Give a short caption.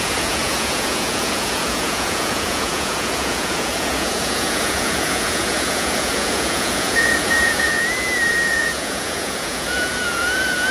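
Flood-swollen creek rushing and churning over rocks.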